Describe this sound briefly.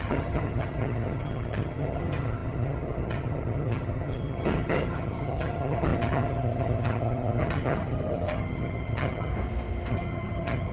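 Shin-Keisei electric train running on the track, heard from inside the cab.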